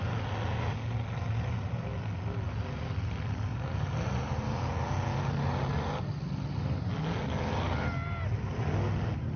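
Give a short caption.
Demolition derby cars' engines running, a steady dense engine noise without letup.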